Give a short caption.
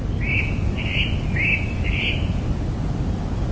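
Small birds chirping outdoors.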